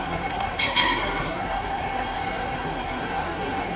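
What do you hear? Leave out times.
IMT 577 tractor's diesel engine running steadily under load, heard from inside the cab while the tractor pulls a SIP Tornado 70 forage harvester through standing corn. A steady whine runs throughout.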